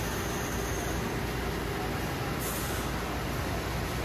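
Steady machine hum and noise from a powered-up CNC tool grinder and the shop around it, with a brief high hiss about two and a half seconds in.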